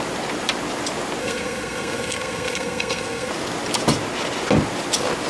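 Small plastic clicks and taps as the camcorder's outer shell is handled and worked onto the body, with one much louder sharp click near the end.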